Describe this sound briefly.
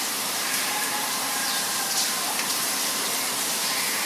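Steady rain falling, with a few short, faint, high bird calls over it.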